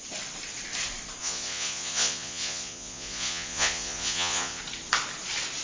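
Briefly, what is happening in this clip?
Handling and footstep noise from people moving through an empty building: scattered light clicks and knocks.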